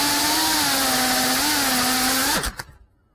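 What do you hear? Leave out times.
Motors and propellers of a CineLog35 FPV cinewhoop quadcopter whining, heard loud from its onboard camera, with the pitch rising and falling with throttle.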